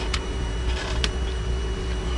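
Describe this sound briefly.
Steady low hum with a few faint fixed tones over it, the background noise of a desk microphone.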